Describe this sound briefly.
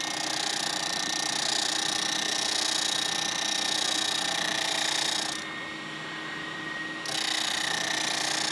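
Dust extractor and Triton oscillating spindle sander motors starting one after the other and running steadily.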